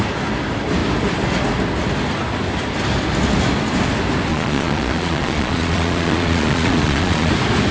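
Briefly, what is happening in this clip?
Freight train cars, open hoppers and covered hoppers, rolling past on steel wheels.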